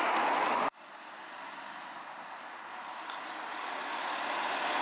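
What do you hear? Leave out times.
Car traffic on a village street.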